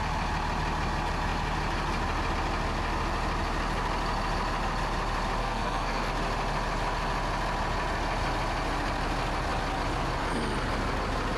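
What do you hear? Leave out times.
Ford medium-duty water truck's diesel engine idling steadily.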